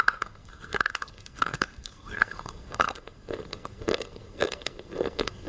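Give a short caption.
Close-miked biting and crunchy chewing of white chalk-like sticks: sharp crunches come in clusters as pieces are bitten off and chewed.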